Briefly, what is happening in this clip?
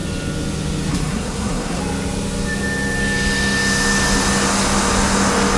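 Ambient drone soundtrack: a steady low hum with a few held tones, under a hiss that swells and grows louder through the passage.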